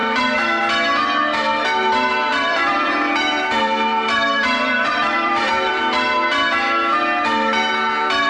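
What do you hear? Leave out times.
The front six (lightest) bells of a full-circle ring, swung on their wheels and rung in changes, heard close up in the bell chamber. It is a steady, unbroken stream of overlapping bell strikes at an even beat.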